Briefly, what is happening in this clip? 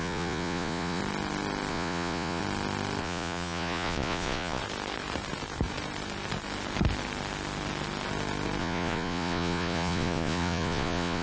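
Steady hiss with a low hum underneath, the playback noise of an old videotape over colour bars.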